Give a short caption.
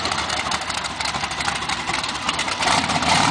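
Rock buggy engine running and being revved up and down as the buggy crawls over boulders.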